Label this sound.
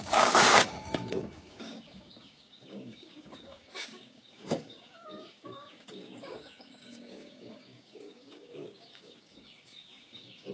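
knife chopping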